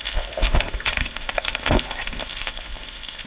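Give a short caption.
Underwater handling noise picked up by a speargun-mounted camera: scattered clicks and knocks.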